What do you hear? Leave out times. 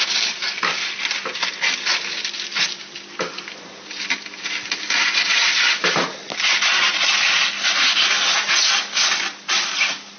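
Irregular rustling and scratching with scattered clicks, as small kittens clamber about on a knitted blanket in a plastic basket.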